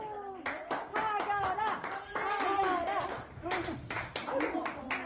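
Scattered hand clapping from a small audience, with several voices talking and calling out over it.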